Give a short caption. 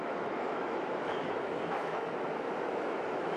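New York City Subway train running past close along the platform.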